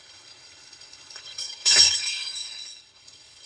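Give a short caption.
Chopped onions sizzling steadily in hot coconut oil in an aluminium kadai.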